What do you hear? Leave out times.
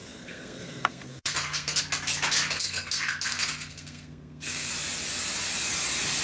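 Aerosol spray paint can hissing in three long bursts.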